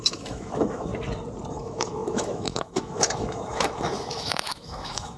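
Irregular clicks, knocks and scrapes of gear being handled at a boat's gunwale, over a steady hum through most of it.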